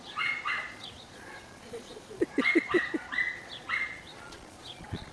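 Birds chirping in short repeated calls. About two seconds in, a dog gives a quick run of short yips.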